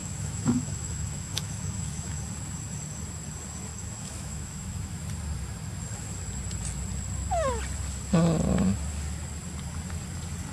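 Macaque vocalizing: a short falling squeal about seven and a half seconds in, followed at once by a lower, louder call, with a small sound and a click earlier. A steady high-pitched tone runs underneath.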